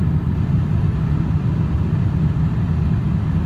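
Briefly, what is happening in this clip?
Steady cabin noise inside a Boeing 787-8 Dreamliner climbing out after takeoff: a deep, even rumble of engine and airflow with a faint steady whine above it.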